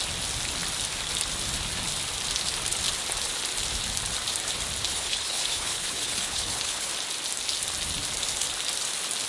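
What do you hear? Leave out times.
Hailstorm: hail and rain pelting down in a steady dense hiss.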